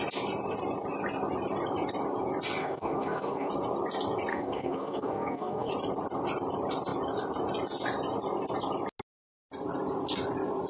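Gram-flour and coriander katli pieces deep-frying in hot oil: a steady sizzle with scattered sharp pops and crackles. The sound cuts out completely for about half a second about three-quarters of the way through.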